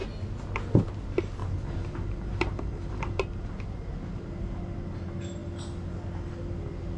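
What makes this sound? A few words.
footsteps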